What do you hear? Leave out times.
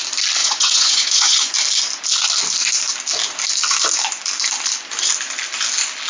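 Foil wrapper of a green tea wafer cookie being torn and crinkled open by hand.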